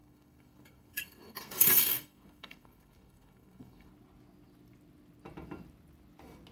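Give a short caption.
Dishes-and-utensil sounds as a serving spoon scoops stewed liver from a frying pan onto a ceramic plate.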